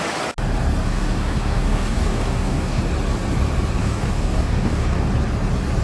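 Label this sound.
car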